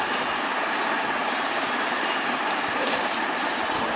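Steady background noise, an even hiss with no clear source, with a few faint light ticks about three seconds in.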